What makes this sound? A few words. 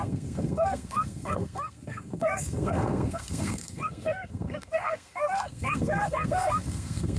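beagle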